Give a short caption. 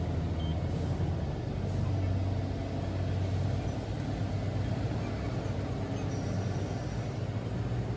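A heavy truck's diesel engine running at low revs as the truck is manoeuvred into position.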